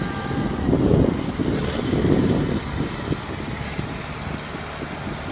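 Combine harvester engine running steadily as it works through the rice field, with wind gusting on the microphone.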